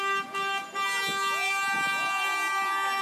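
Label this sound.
car horn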